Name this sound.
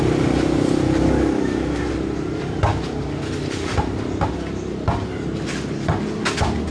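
vehicle engine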